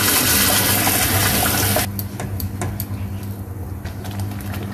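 Water poured into ground masala frying in hot oil in a kadai: a steady hiss that cuts off suddenly about two seconds in, followed by a few faint clicks.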